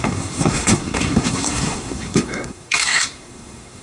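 A camera shutter click: one short, bright snap about three seconds in, after faint rustling and small knocks.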